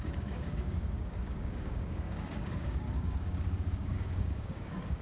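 Passenger water bus (vaporetto) engine running with a steady low rumble, with wind on the microphone.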